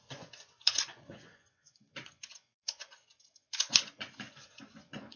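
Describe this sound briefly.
Handling noise: irregular clicks, taps and rustles as hands fiddle with a small handheld device, coming in bursts with short quiet gaps between.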